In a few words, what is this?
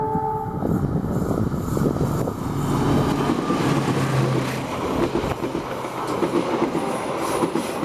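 train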